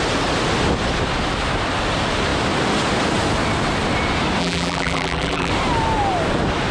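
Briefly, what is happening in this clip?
Big-river whitewater rushing and crashing around a rowed raft as it runs a rapid at high flow (about 30,000 cfs), steady and loud throughout, with wind buffeting the microphone.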